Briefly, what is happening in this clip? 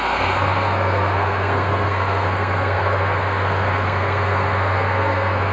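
A vehicle engine idling.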